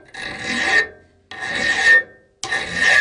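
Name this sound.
scraping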